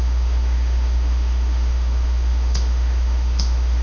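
Two computer mouse clicks a little under a second apart, about three-quarters of the way through, as the simulation's fade setting is raised. A steady low hum runs underneath.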